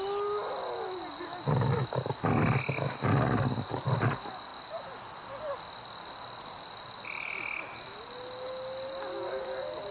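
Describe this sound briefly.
Wolves howling in long, slowly gliding tones.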